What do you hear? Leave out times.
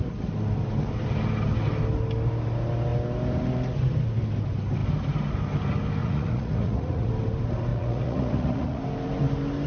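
2003 BMW M3's straight-six engine under hard acceleration on a racetrack, heard from inside the cabin. Its revs climb steadily and drop back sharply several times through the lap, over steady tyre and wind noise.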